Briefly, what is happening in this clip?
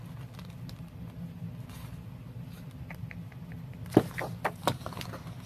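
Paper being handled and cut to size: quiet scratchy rustling.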